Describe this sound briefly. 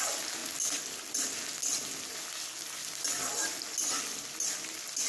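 Sliced onions sizzling in hot oil in a metal kadhai, the sizzle starting at once as they drop in and slowly fading.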